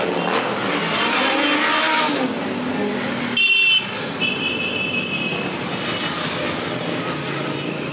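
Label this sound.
motorcycles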